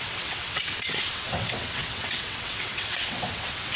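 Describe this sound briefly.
Scattered light clicks and scrapes at irregular intervals.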